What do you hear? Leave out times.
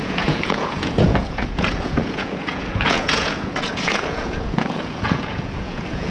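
Inline skate wheels rolling on asphalt, with sharp clacks of hockey sticks and the ball scattered throughout.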